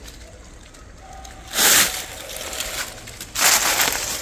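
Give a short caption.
Slow footsteps crunching and rustling through dry fallen leaves.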